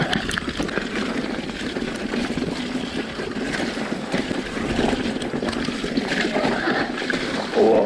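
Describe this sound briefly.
Mountain bike being ridden along a trail: tyres rolling over the ground with frequent clatter and knocks from the bike.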